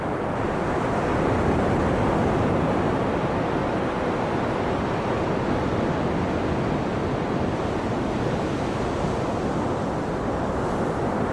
坂里沙灘, Beigan Township - At the beach
At the beach, Sound of the waves
Zoom H6 +RodeNT4